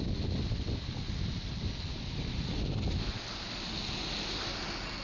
Sound effects > Vehicles
tampere bus3
vehicle, transportation, bus